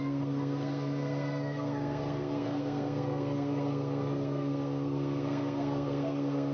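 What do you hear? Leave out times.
A small motorboat's engine running steadily at cruising speed.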